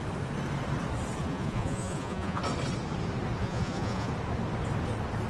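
Steady road traffic: cars driving through a signalled intersection, the noise of their engines and tyres.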